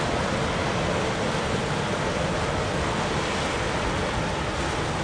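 Metal Shark 50 Defiant fire boat running at speed: a steady rush of engine and churning wake water, easing slightly as the boat pulls away.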